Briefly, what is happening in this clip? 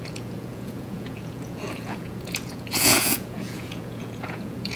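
Person slurping spicy Korean instant noodles off chopsticks.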